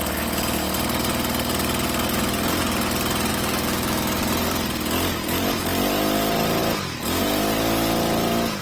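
Troy-Bilt four-stroke string trimmer engine running on a newly fitted carburetor, just after starting. It idles steadily for about five seconds, then is revved up and down with the throttle several times.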